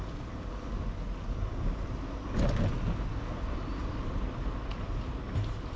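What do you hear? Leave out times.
Riding a bicycle through town streets: steady wind rumble on the microphone and tyre and road noise, with traffic in the background.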